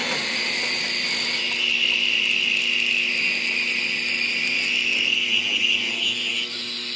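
N scale CSX model diesel locomotive running on the track, its small motor and wheels giving a high whine. The whine gets louder about two seconds in as the engine comes closer, then drops near the end.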